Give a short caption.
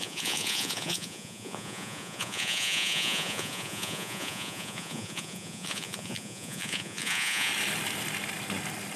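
Plastic food packaging crinkling and rustling in irregular spells.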